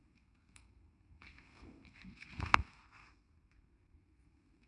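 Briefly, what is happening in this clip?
Ceiling-fan rotor, rewound as a generator, being spun by hand with a crank.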